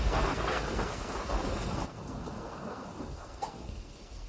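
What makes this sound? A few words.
thunderstorm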